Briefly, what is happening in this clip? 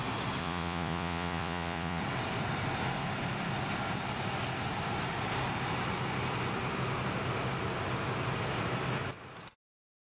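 Diesel fire truck engines idling steadily.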